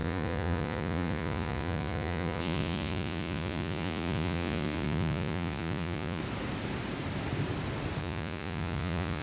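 Steady, loud roar of water jetting out of Tarbela Dam's Tunnel 5 outlet and crashing into a plume of white spray.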